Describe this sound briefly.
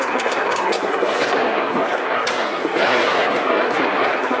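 Fireworks and firecrackers going off in a dense, continuous crackle of bangs, too fast and overlapping to count.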